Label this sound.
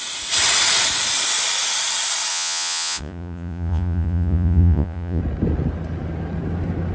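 truck engine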